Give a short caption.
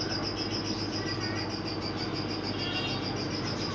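Birds chirping over a steady low hum and outdoor background noise.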